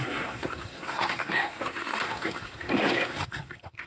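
Irregular splashing and dripping of water as a wet fishing net and its catch are worked in the bottom of a boat, a few separate splashes among steady trickling.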